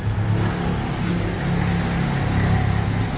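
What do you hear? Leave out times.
A steady low engine hum, holding at an even pitch, with a few faint light clicks over it.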